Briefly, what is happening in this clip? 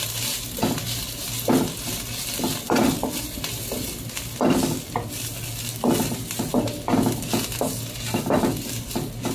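Dried molokhia (jute mallow) leaves and garlic sizzling in a non-stick frying pan as they are stir-fried.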